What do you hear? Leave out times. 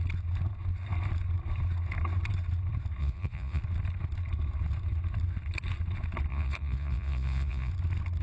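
Steady low wind rumble buffeting an action camera's microphone as it moves quickly along a forest trail, with scattered sharp clicks and knocks from the jolting ride.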